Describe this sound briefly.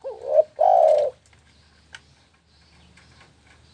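Spotted dove (tekukur) cooing.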